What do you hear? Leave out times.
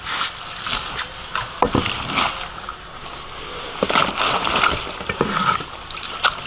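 Cleaver chopping peeled garlic on a thick wooden chopping block.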